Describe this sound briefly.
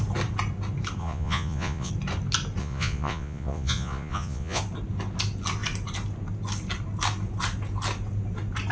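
Close-miked chewing with frequent crisp crunches and wet mouth clicks, a person eating raw vegetables and spicy pounded long-bean salad. A steady low hum sits underneath.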